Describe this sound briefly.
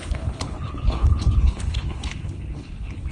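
Kittens crunching dry kibble: a dense, irregular run of small crisp crunches and clicks.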